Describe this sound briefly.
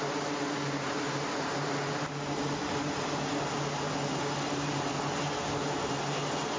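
F/A-18 fighter jet engines running on a carrier flight deck: a loud, steady jet rush with a constant low hum underneath.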